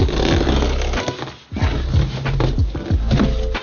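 Scissors cutting along the packing tape of a cardboard box in a series of irregular scraping strokes, with cardboard rustling and knocking as the box is handled.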